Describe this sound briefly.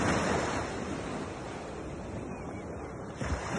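Small sea waves breaking and washing up a sandy beach.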